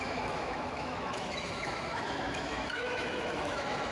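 Badminton play: rackets striking the shuttlecock with sharp clicks and court shoes squeaking briefly, over a steady murmur of many voices.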